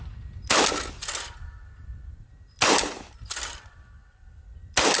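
Three shotgun shots at clay targets, about two seconds apart. Each sharp crack is followed by a fainter one about half a second later.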